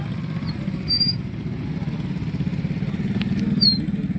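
A small engine idling steadily, an even low chugging, with a couple of faint high chirps about a second in and near the end.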